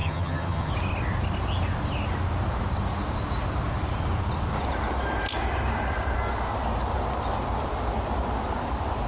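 Small birds chirping and singing over a steady low rumble of outdoor noise, with one sharp click about five seconds in and a fast high trill of about ten notes near the end.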